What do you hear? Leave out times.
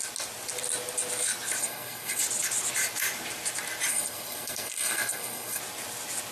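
A cotton-tipped bamboo cleaning swab scraping and rubbing against the metal locking lugs of an AR-15 barrel extension: an irregular run of short, scratchy clicks and scrapes.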